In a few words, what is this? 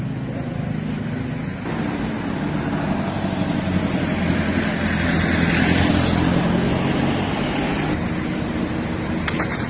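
vehicle engine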